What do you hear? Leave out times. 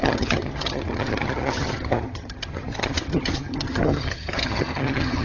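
Mountain bike descending a dirt singletrack: tyres rolling over dirt with frequent clicks and knocks from the bike over bumps, and wind buffeting the microphone. A steady high buzz, typical of the rear hub's freewheel while coasting, drops out now and then.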